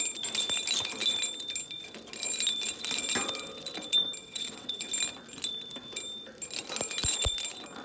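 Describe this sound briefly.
Hanging metal-and-plastic cage toys jangling and clinking as a pet budgerigar plays with them.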